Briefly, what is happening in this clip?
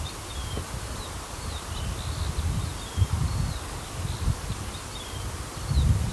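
Small birds chirping and singing, over an irregular low rumble of wind buffeting the microphone.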